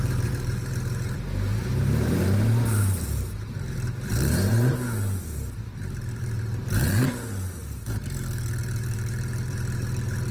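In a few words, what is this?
car engine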